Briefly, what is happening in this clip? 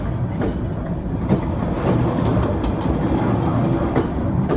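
Freight wagons of a quarry stone train rolling directly over a camera lying between the rails: a loud, continuous low rumble of wheels on rail, with many clicks and clatters as the bogies pass over.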